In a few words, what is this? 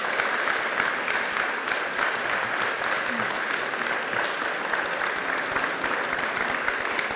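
applause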